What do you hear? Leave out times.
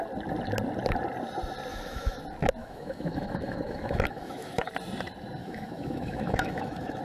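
Muffled underwater sound through a camera housing: a scuba diver's regulator breathing.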